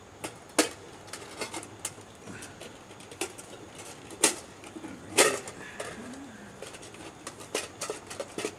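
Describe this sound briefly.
Camping cookware and gear being handled and set out on a rock: scattered light clicks and knocks.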